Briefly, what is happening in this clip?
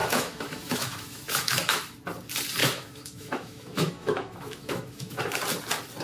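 Brown paper wrapping and cardboard being torn open by hand and plastic packing crinkled: a run of irregular ripping and rustling noises.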